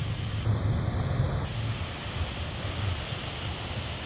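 Sea surf washing and breaking against the rocks below a seawall, with wind rumbling on the microphone.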